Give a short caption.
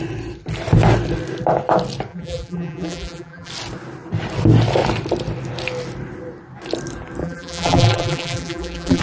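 A thick, mayonnaise-dressed salad of diced potatoes, pickles, carrots, peas and chicken being stirred in a bowl.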